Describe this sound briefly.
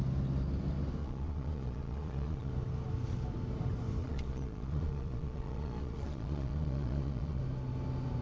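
1966 Mini Cooper S's A-series four-cylinder engine running under load on a slow uphill drive, heard from inside the cabin. The engine note is steady but steps in pitch a few times as the throttle changes.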